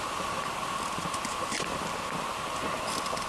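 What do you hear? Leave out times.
Knife blade whittling a wooden stick, cutting off shavings in short, sharp, irregular scrapes, about a dozen or more, over a steady background hiss.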